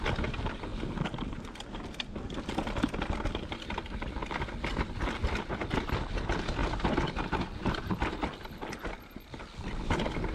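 Mountain bike descending a rooty dirt trail: tyres rumbling over the ground, with frequent knocks and rattles as the bike goes over roots.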